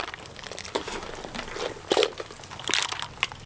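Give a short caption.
Boiled mussel shells clattering and scraping together in a metal mesh strainer as they are scooped out of a pot of boiling water, with water splashing and draining off them. The clatters come unevenly, one scoop after another.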